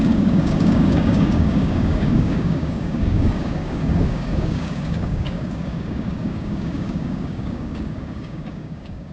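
Steady low rumble aboard a sailboat under way at about five knots, fading out near the end.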